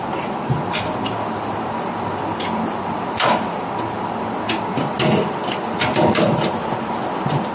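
Irregular small clicks and taps of a screwdriver and wire against the terminal screw of a plug-in circuit breaker in a steel panel box. The sharpest taps come about three and a half seconds in and again around five and a half to six and a half seconds in.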